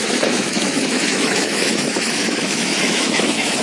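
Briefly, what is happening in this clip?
Wind blowing across the phone's microphone: a steady rushing, buffeting noise.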